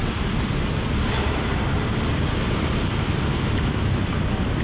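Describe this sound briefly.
Steady rushing noise of wind on the microphone, over a low rumble of city traffic.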